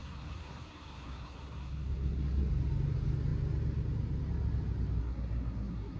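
Fountain water splashing. About two seconds in, it gives way to a Ferrari 812's V12 engine running at low speed as the car drives slowly past, a deep, steady engine note.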